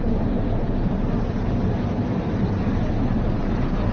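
Seoul Metro subway train heard from inside the passenger car: a steady low rumble with no distinct knocks or changes.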